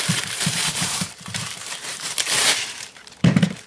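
Clear plastic wrapping crinkling as it is pulled off an electric pencil sharpener, in irregular rustles, with a single thump near the end.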